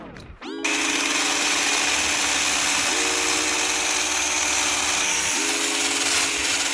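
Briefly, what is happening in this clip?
Cordless drill spinning a steel wire wheel brush against rusty bolts held in a vise.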